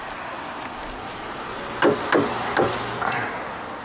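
Three sharp knocks in quick succession about two seconds in: the spanner wrench striking and turning the threaded spring-perch ring of a KW V3 coilover as it is wound down the shock body.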